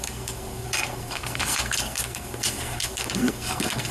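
Light, irregular clicks and taps of hard plastic as a toy pickup truck is handled and its small movable roll-bar lights are bent over.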